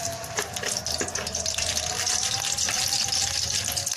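A lump of homemade butter sizzling steadily as it melts in hot oil in a stainless steel kadai, with a few light clicks.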